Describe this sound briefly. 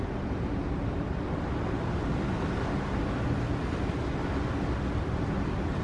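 Steady wind rumble on the microphone over a low, continuous machinery hum, with no sudden sounds.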